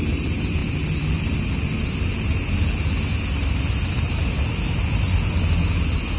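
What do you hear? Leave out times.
Loud chorus of cicadas singing, a steady unbroken high-pitched drone. A low rumble runs underneath.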